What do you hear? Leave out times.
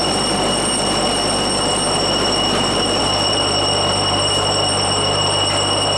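Industrial vibratory tube feeder running: metal tubes shaken along the vibrating trays in a dense, steady metallic clatter, over a machine hum and a steady high whine.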